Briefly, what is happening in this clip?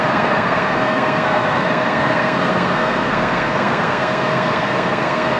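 Fire engines running at a building fire, their engines and pumps making a steady rumble with a constant hum, mixed with the hiss of water jets.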